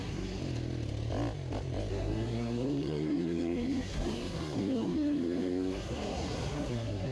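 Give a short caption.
125cc motocross bike engine revving hard around a track.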